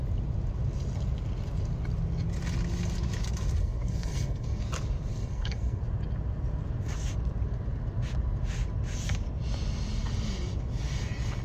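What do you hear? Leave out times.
Close-up chewing of a crispy fried chicken sandwich.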